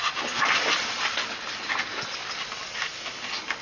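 Pages of a large book being flipped through by hand, giving several brief, faint paper swishes and rustles.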